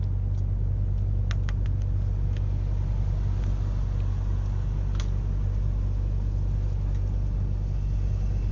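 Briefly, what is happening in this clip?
A steady low mechanical hum, like a motor or engine running, holds throughout.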